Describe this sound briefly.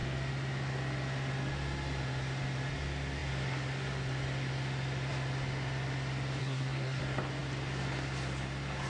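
KATO hydraulic excavator's diesel engine running with a steady low hum while its demolition attachment crunches and splinters the wooden structure of a building, with a dense crackle of breaking wood and a few sharper cracks.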